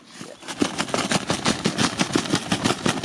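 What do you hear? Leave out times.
A shot Osceola wild turkey flopping in its death throes, its wings beating against sandy ground and dry grass in a fast, uneven run of slaps.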